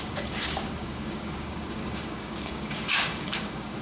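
A dog faintly licking and mouthing at a piece of raw turkey heart, with a few small wet clicks. About three seconds in comes one short, sharp puff of breath, the loudest sound.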